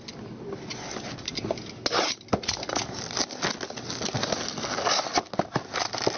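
Plastic shrink wrap crinkling and tearing as a sealed box of football trading cards is unwrapped, with a flurry of small clicks and rustles from the cardboard box and its foil card packs being handled.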